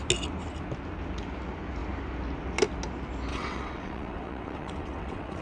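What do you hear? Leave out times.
Eating sounds at a table.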